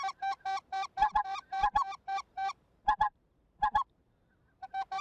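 Goose call blown close by to lure geese: runs of short, high honks at about four a second, broken by two short pauses, some of the honks coming in quick pairs.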